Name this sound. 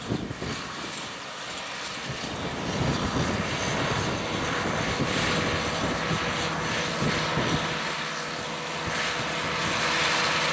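tractor engine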